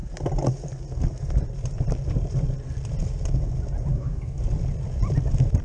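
Bicycle racing down a bumpy dirt trail, heard from the handlebar: a steady low rumble of wind and vibration, with frequent rattling clicks and knocks as the bike bounces over the ground.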